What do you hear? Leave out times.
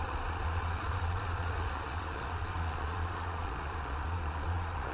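Heavy earthmoving machines running steadily with a low engine rumble.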